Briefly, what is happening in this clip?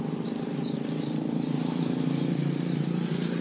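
A vehicle's engine running with a steady hum, growing gradually louder as it draws nearer.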